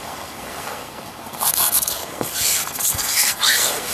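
Rubbing and rustling in several bursts, starting about one and a half seconds in: a carbon fishing pole being handled and pushed out, with clothing rustle.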